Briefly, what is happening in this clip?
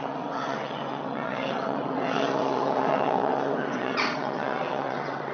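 Woodland birds calling, with a few brief high chirps and some harsher calls over a steady background hum and rush.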